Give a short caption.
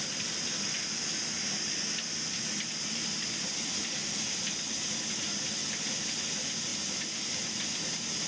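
Sawmill log-cutting band-saw machine driven by an old diesel engine, running steadily with a constant high-pitched whir.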